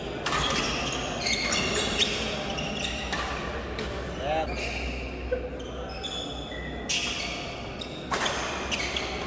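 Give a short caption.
Badminton rackets striking a shuttlecock in a doubles rally, a string of sharp hits, over the steady chatter and calls of a crowd of spectators in a large, reverberant hall.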